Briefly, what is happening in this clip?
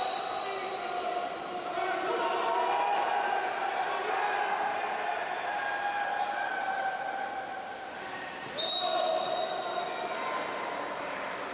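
Water polo match in an echoing indoor pool hall: voices calling and shouting over the noise of splashing water.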